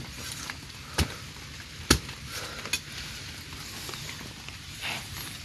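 A handful of sharp clicks and taps over faint rustling of leaf litter, from hands and a small digging tool working the forest soil to pry out termite mushrooms. The loudest click comes about two seconds in.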